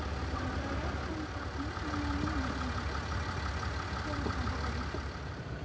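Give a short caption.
An engine idling steadily with a low, even rumble.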